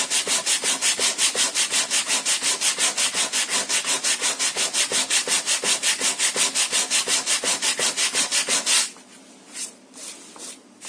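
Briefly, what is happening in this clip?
Sandpaper rubbed by hand in quick, even back-and-forth strokes over the planked wooden hull of a model ship.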